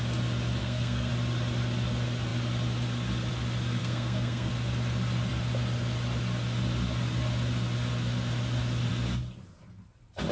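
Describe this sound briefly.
LG Twin Wash Mini pedestal washer in its wash cycle.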